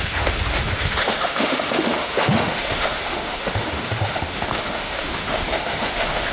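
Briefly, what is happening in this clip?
Dogs wading and splashing through a shallow, running stream.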